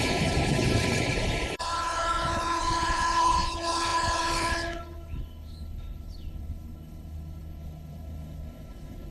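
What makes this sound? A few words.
train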